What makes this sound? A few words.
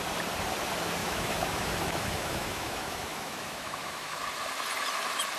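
stream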